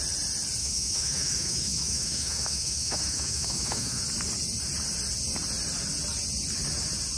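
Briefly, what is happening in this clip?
Steady high-pitched insect chorus, a continuous shrill drone, with soft footsteps faintly underneath.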